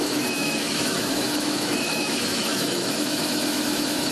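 Tormach Slant-Pro CNC lathe turning a small 440C stainless steel pin with a carbide insert: a steady hiss of cutting over the even hum of the spindle.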